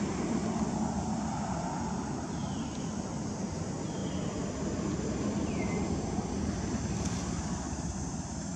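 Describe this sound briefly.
Outdoor ambience.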